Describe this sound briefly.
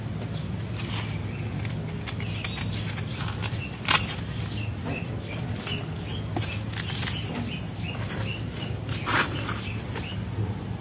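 Scattered clicks and rustles of hands handling a young coconut palm bonsai and cutting at it with a small knife, with birds chirping at intervals and a low steady hum underneath.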